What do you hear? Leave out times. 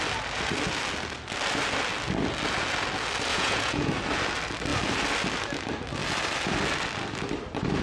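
Fireworks display.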